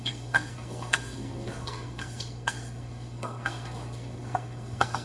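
Metal chopsticks clicking and scraping against a stainless steel bowl while mulhoe is stirred and mixed: irregular light ticks with a few sharper clicks, over a steady low hum.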